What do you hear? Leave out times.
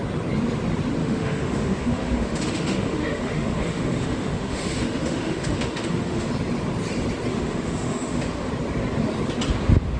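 Steady rumbling room noise.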